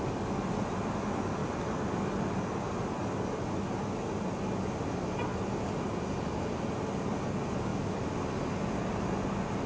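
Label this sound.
traffic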